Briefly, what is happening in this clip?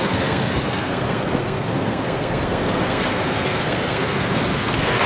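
Steady rushing noise of a SpaceX Falcon 9 rocket's nine Merlin first-stage engines during liftoff and climb, with faint voices under it.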